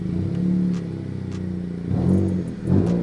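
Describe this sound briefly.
2020 Honda Civic Si's turbocharged 1.5-litre four-cylinder idling steadily.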